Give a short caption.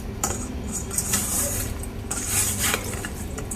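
Hand tossing oil-and-spice-coated potato wedges in a stainless steel bowl: faint, irregular rubbing and shuffling, with a few light clicks against the bowl.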